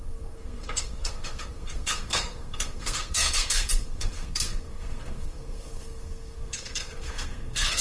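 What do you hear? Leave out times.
Hand ratchet clicking as nuts are run down onto the bolts of a steel welding table frame. Scattered clicks come first.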